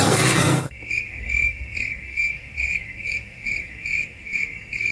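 Louder noise cuts off abruptly about a second in, leaving a cricket chirping steadily, about two short high chirps a second.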